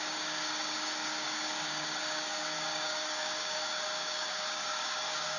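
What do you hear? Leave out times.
Mini CNC wood router carving a long wooden post on its rotary axis.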